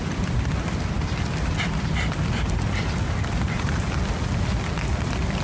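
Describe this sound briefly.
Light rain pattering, heard as many small scattered ticks over a steady low rumble, while walking on wet pavement.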